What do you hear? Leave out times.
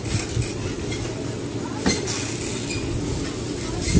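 Backyard background noise: a steady low rumble with a faint high-pitched whine that comes and goes, and a few light ticks.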